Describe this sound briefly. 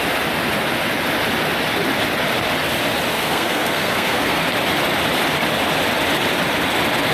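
Greer Spring's outflow rushing over rocks.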